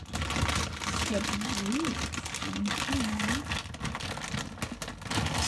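Plastic snack bag crinkling and crackling as it is handled and pushed into another bag, with a few short hummed vocal sounds in the middle.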